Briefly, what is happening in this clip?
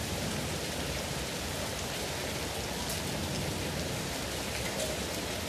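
Steady rain falling on a garden, with scattered sharp ticks of drops striking nearby surfaces.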